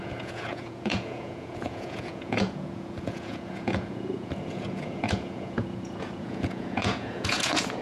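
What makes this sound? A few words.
card pack wrapper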